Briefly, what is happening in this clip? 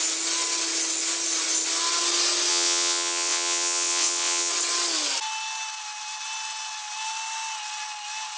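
Electric angle grinder with a grinding disc notching a steel ATV lower A-arm: a steady motor whine over the hiss of the disc cutting metal.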